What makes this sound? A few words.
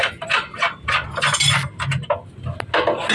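metal tools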